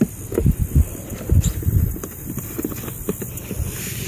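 Irregular low thumps and knocks from hands handling a fibreglass RC speedboat hull and working at its hatch cover; the boat's motor is off.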